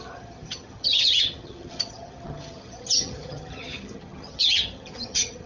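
A weaver bird calling at its woven nest: four short, high chattering calls, the first and third a little longer and louder than the others.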